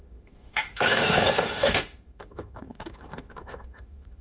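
Stainless-steel funnel clattering against a bottle and bowl for about a second as it is lifted and set down, followed by a few faint light clicks.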